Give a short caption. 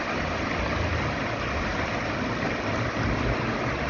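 Shallow rocky stream rushing over boulders in small rapids: a steady rush of white water.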